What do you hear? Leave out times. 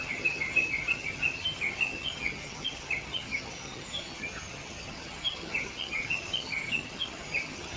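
Wild songbirds chirping and singing.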